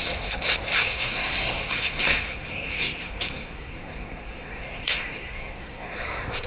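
Cauliflower florets being broken apart and sliced against a bonti, the curved floor-mounted kitchen blade, giving a handful of scattered sharp snaps and clicks as the stems split. The sharpest crack comes a little past halfway.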